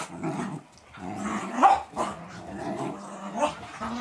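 Siberian Husky puppy and Beagle pup play-growling as they tug at a toy between them, with a short sharp bark about two seconds in.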